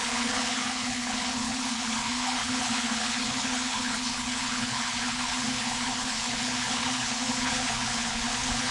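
Small quadcopter drone's propellers spinning up with a rising whine as it lifts off, then a steady whir as it hovers. A brief low thump near the end.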